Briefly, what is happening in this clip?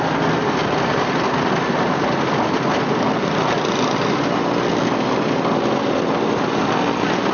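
Vintage snowmobile engine running steadily at low speed, heard from on board the moving sled, its pitch wavering a little as the throttle changes.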